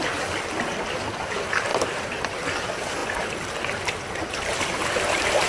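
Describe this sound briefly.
Steady rush of moving water.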